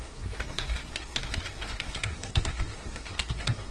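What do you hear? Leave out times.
Computer keyboard typing: runs of rapid keystrokes with short pauses between words and phrases.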